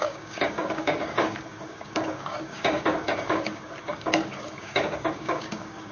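A metal spoon stirring sago pearl porridge in a pot, scraping and clinking against the pot's sides and bottom in quick, irregular strokes, several a second. The porridge is being stirred so the sugar just added dissolves.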